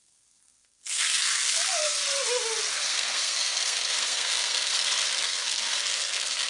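Battered elderflower umbel deep-frying in hot oil in a wok: a loud sizzle starts suddenly about half a second in as the blossom goes into the oil, then carries on steadily.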